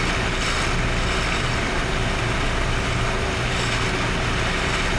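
Small inflatable boat under way at low speed: a steady low outboard-motor hum under a wash of water and wind noise.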